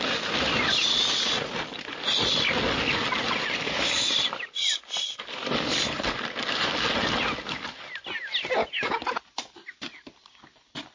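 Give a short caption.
Chickens clucking quietly and pecking at a pile of shredded banana stalk.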